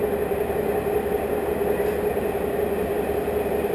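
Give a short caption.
Steady hum of a stationary train idling at the platform.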